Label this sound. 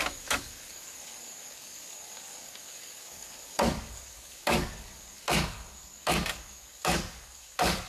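wood striking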